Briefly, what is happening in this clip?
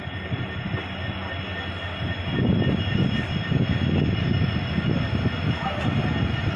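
Passenger train rolling into a station, heard from an open coach door: a steady low rumble and clatter of the wheels.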